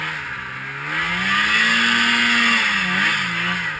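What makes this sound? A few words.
snowmobile engine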